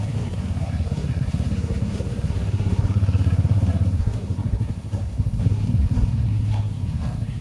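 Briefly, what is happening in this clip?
A small engine running steadily nearby.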